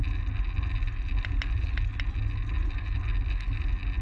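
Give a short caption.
Wind buffeting an action camera's microphone on a track bike racing at speed: a loud, steady low rumble, with scattered sharp clicks.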